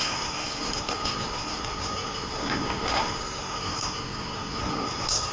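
Paper rustling and light taps as a hand handles and turns a page of a comic book, the biggest rustle about two and a half seconds in and a sharp tap near the end. A steady hiss and a thin steady tone run underneath.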